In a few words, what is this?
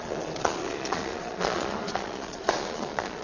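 footsteps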